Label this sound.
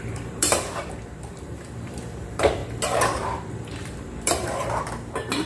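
cooking pot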